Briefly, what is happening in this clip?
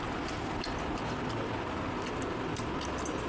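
Close-miked eating by hand: soft chewing and a scattering of short mouth and finger clicks over a steady background noise.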